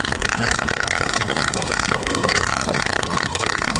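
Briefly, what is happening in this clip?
Motorcycle running under way, with wind rushing and buffeting over the microphone.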